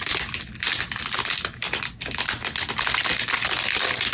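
Packaging of a Pokémon card portfolio being picked and peeled open by fingers: a run of small crinkles and clicks, getting busier about halfway through.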